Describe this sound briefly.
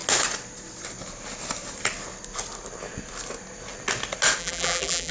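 Cardboard packaging being cut and torn open by hand and a foil food pouch pulled out and handled: irregular crackles, rustles and sharp clicks.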